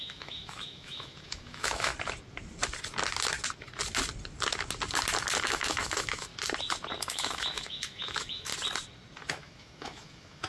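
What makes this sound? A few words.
plastic packet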